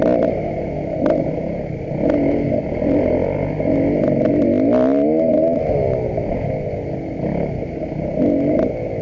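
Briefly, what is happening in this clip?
Dirt bike engine heard from on board, revving up and down again and again under the throttle, with frequent knocks and rattles as the bike goes over rough ground.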